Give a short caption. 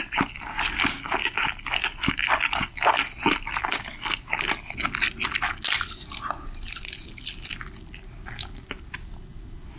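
Close-miked chewing of crispy yangnyeom (sauce-coated) fried chicken: crunchy bites and wet, crackly mouth sounds in a dense run.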